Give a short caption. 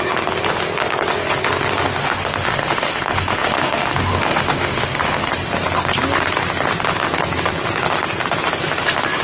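Hands and legs splashing and squelching through shallow muddy water, with a steady dense crackle of small clicks and drips.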